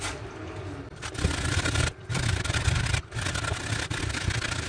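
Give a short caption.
Carrot being grated on a metal box grater: rapid, repeated scraping strokes.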